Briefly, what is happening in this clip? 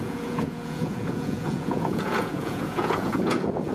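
Excavator at work: its engine running steadily.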